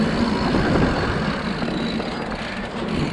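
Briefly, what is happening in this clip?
Mountain bike descending dirt singletrack.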